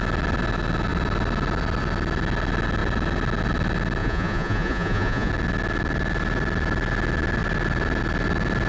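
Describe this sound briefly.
Tour helicopter in steady cruise flight, heard from inside the cabin: a constant engine and rotor drone with steady high-pitched turbine whine tones over it.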